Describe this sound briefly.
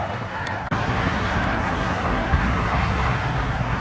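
Jet airliner engine noise: a steady whine that sinks slightly in pitch.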